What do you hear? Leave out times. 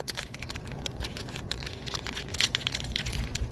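Foil Pokémon booster pack wrappers being crinkled and torn open by hand: a long, dense run of crackling and crunching.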